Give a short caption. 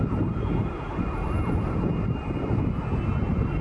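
Ilyushin Il-76TD's four Soloviev D-30KP turbofan engines whining on approach to land, over a low rumble.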